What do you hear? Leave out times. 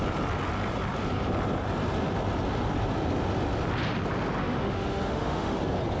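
Arctic Cat ATV riding along a gravel trail at cruising speed: a steady engine drone with a thin steady whine over it, mixed with wind and tyre noise.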